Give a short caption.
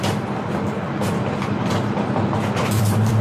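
Hands opening and handling a cardboard and plastic accessories box.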